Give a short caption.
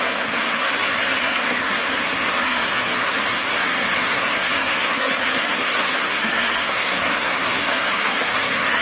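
Shallow mountain stream running over rocks, a steady rushing and splashing of water.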